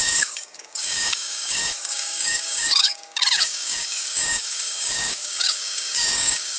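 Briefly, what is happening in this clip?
Angle grinder with a thin cut-off disc cutting slots into thin sheet steel: a high, steady motor whine broken by many short gaps.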